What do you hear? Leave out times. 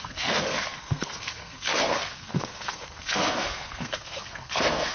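Water being bailed out of a shallow ditch pool with a plastic bucket.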